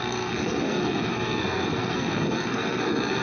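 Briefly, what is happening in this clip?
A farm tractor's diesel engine running under load while working through flooded paddy mud.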